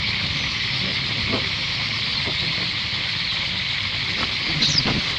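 Steady high-pitched hiss of outdoor forest ambience, with faint ticks and a short high chirp about four and a half seconds in.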